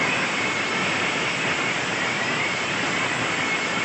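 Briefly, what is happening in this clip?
Large DJ sound-system speaker stacks playing at full volume at close range, overloading the recording into a steady, distorted roar with no clear beat.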